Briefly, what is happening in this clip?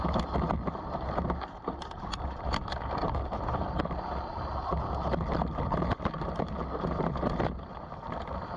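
Mountain bike descending a dirt singletrack: knobby tyres rolling over dirt and dry leaves, with frequent clicks and knocks of the bike rattling over bumps, under a steady rumble of wind on the microphone.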